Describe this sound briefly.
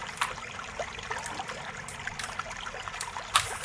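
Light clicks and faint scraping as the hard-disk mounting screws of an HP 14 laptop are undone by hand in its opened plastic chassis.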